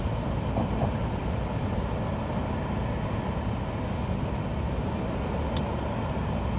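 Steady low outdoor rumble with no speech, with a few faint clicks.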